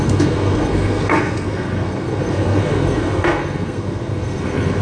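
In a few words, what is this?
milk pitcher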